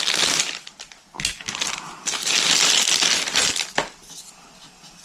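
Thin clear plastic bag crinkling as it is worked open by hand, in two spells of rustling with a sharp click about three and a half seconds in.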